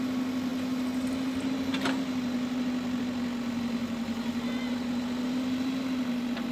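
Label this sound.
backhoe loader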